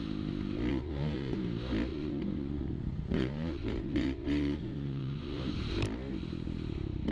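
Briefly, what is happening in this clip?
Kawasaki KX450F single-cylinder four-stroke motocross engine revving up and dropping back again and again as it is ridden hard through the gears, heard from the rider's helmet. A few sharp knocks stand out over the engine.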